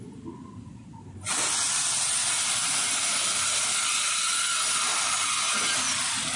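Handheld power cutting tool working on the exhaust pipe of a Dodge Charger R/T to remove the mid-muffler: a loud, steady hiss starts about a second in and stops about five and a half seconds in.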